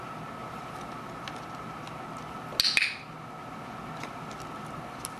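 Two sharp clicks about a quarter second apart, each with a brief bright ring, over a faint steady hum, followed by a few light ticks near the end.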